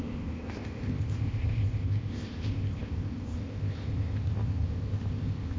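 A steady low mechanical hum with faint steady tones above it, dipping slightly now and then.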